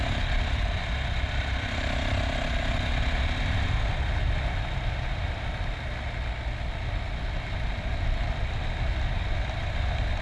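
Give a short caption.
Yamaha dirt bike engine running as the bike rides along a dirt road, with a rough rush of wind on the microphone.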